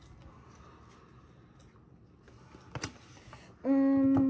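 Trading cards being handled and flipped at a table: faint scattered clicks and one sharper click about three seconds in. Near the end a voice holds one steady note for most of a second.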